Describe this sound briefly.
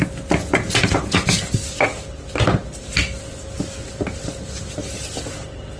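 Dough being rolled thin with a wooden rolling pin and handled with gloved hands on a plastic-covered table: irregular knocks and taps, some in quick clusters, over a faint steady hum.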